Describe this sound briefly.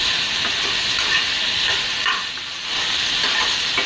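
Boiled sweet corn kernels sizzling in hot oil in a steel pan while a metal slotted spoon stirs them, with scattered clinks and scrapes of the spoon against the pan.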